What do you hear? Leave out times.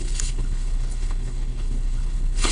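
A steady low hum runs throughout.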